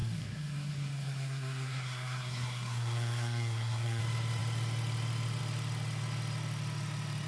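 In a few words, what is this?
car engine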